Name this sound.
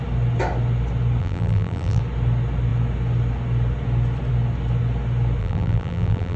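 hum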